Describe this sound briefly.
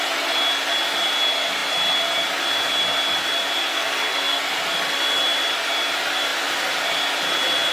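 Electric hand mixer running steadily, its beaters whisking egg whites, yolks and oil into a sponge-cake batter in a glass bowl: an even motor whir with a thin high whine.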